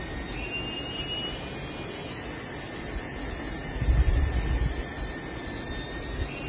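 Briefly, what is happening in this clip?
Steady high-pitched buzzing of insects in forest.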